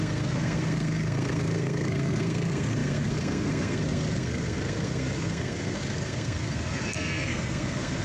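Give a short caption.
Steady low outdoor background rumble.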